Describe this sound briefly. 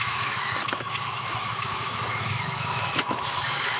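Electric drive motor and gearbox of a Huina RC dump truck whining steadily as it drives over dirt.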